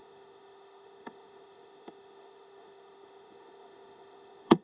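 Steady electrical hum with a faint steady tone. There are two faint ticks, then one sharp, loud click near the end.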